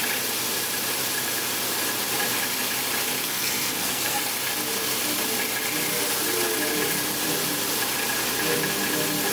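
Motor-driven grey abrasive polishing wheel spinning against a steel knife blade, cutting in abruptly after silence: a steady, even hiss of abrasion over the motor's running noise as rust is worked off the blade.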